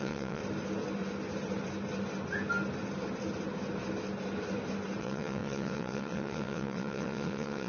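Diesel locomotive engine running steadily at idle, a constant low hum, with one brief high chirp about two and a half seconds in.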